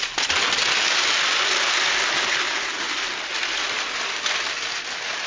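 Water running hard and splashing steadily onto a surface. It starts suddenly just after the beginning and eases a little toward the end.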